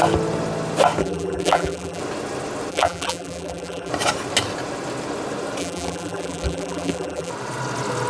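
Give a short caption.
Global kitchen knife cutting through eggplant and striking a wooden cutting board.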